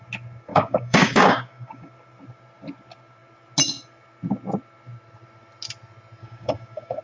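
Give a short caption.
Irregular knocks and clinks of metal band-saw parts and hand tools being handled and set down while a Milwaukee portable band saw is taken apart, over a faint steady hum.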